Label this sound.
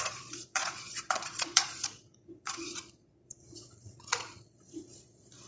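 spoon scraping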